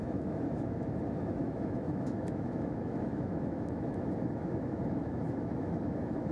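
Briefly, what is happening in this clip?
Steady cabin noise of a British Airways Airbus A320-232 in flight on approach: a low, even drone of engines and airflow, with a few faint ticks.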